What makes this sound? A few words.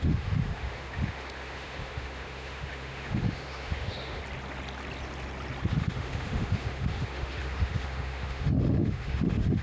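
wind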